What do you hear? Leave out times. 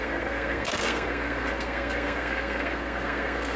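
DVD cases and plastic overwrap film handled at a DeltaWrap 200 overwrapping machine: scattered clicks, rustles and plastic clatters, with two sharper knocks, over a steady hum.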